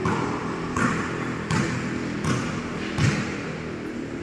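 Basketball bouncing on a hardwood court, a few thuds in the middle, the loudest about three seconds in, with short sneaker squeaks on the floor near the start, about a second in, and near the end.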